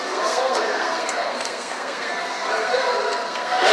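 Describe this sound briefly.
Indistinct chatter of many voices in a restaurant dining room, going on steadily, with a few faint clinks.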